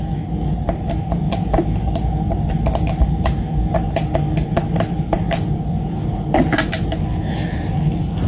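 Light, irregular clicks of buttons being pressed one after another, as a phone number is dialled, over a faint steady hum.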